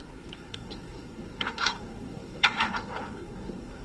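Small cast iron toy stove and its little pots being handled: a few faint clicks, then two short scrapes about a second apart.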